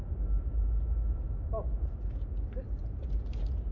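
Steady low rumble of city street noise, with a few light clicks and scrapes in the second half.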